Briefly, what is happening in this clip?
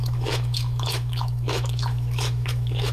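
Close-miked crunching and chewing of raw cucumber dipped in a wet, saucy seafood-boil sauce: repeated crisp, wet bites and crunches, some sharper than others, over a steady low hum.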